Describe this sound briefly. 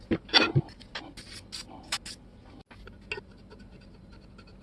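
Screwdrivers and small metal parts scraping and clicking against an antique cast iron level and a ceramic tray as the level is taken apart: scattered short clicks and scrapes with quiet gaps between.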